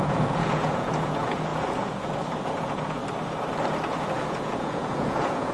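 Storm wind and heavy rain making a steady rushing noise, with a few faint taps of raindrops hitting the window glass.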